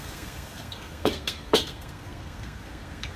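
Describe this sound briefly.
Stir-frying yakisoba noodles in a carbon-steel wok over a gas burner: sizzling under a steady rush, with a steel ladle clicking and scraping against the wok many times.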